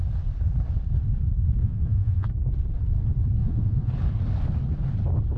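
Wind rumbling hard on a skier's camera microphone while skiing downhill, with skis hissing over packed, groomed snow, most clearly from about three and a half seconds in.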